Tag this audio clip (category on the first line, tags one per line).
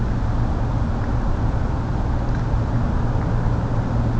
Soundscapes > Nature
alice-holt-forest
artistic-intervention
Dendrophone
field-recording
modified-soundscape
natural-soundscape
nature
phenological-recording
raspberry-pi
sound-installation
weather-data